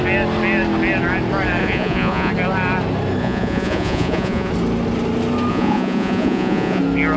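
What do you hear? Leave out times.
In-car sound of an Outlaw Late Model race car's V8 engine under race load, its pitch swelling and sagging with each straight and corner.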